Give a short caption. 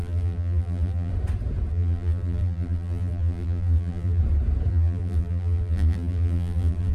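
Intercity coach driving along the road, heard from inside the cabin: a loud, steady low drone of engine and road noise.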